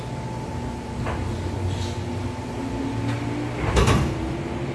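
Interior running sound of a 415 series electric train's motor car under way: steady rumble and motor and gear hum, with hum tones rising in pitch in the second half as the train gathers speed. Sharp knocks and rattles come through the car body, the loudest a clatter about four seconds in.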